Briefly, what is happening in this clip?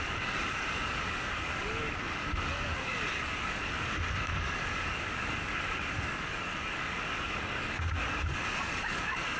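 Whitewater rapids rushing steadily around an inflatable raft, running fast at high flow, with occasional low thumps and bumps on the microphone.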